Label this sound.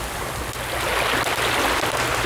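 sea waves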